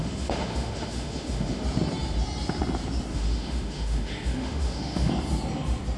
George St, Flushing, NY, USA - Ridgewood neighborhood celebrating the 4th of July.
Ridgewood neighborhood celebrating the 4th of July.
New York, USA, 4 July 2019